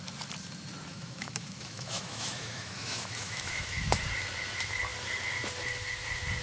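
Scattered clicks and rustles on the wet forest floor underfoot, with a dull thump about three and a half seconds in. From about halfway through, a steady, evenly pulsing high-pitched call sets in.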